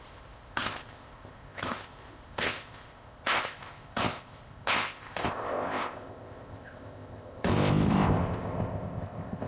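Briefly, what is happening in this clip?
Tric Track No. 2 firecracker going off.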